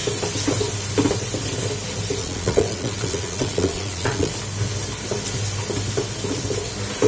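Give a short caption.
Garlic, shallots and curry spices sizzling in oil in a large pot, stirred with a wooden spatula: irregular soft crackles and scrapes with an occasional sharper click, over a steady low hum.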